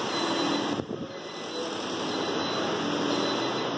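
Steady rushing of water from an artificial waterfall cascading down a rock wall, briefly dipping in level about a second in.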